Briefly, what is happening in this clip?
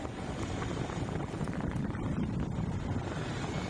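Steady wind rushing over the microphone with the running of a small motorcycle engine underneath, as the bike rides along a narrow road.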